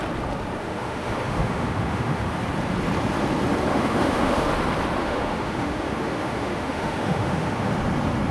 尚海灘, Zhubei City, Hsinchu County - beach
in the beach, Sound of the waves, High tide time
Zoom H2n MS+XY
Hsinchu County, Taiwan, 26 August 2017